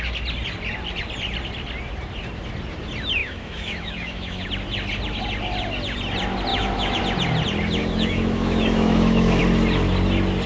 太湖, Jinhu Township - Birds singing
Birds singing, Traffic Sound
Zoom H2n MS +XY
福建省, Mainland - Taiwan Border